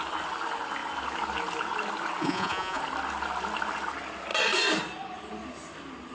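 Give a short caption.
Thick mutton curry simmering and bubbling in an open pressure cooker while a steel spoon scrapes and clinks against the pot as it is stirred.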